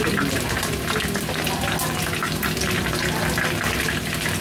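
Chicken pieces frying in hot oil in a wok: a steady sizzle dense with small crackles and pops.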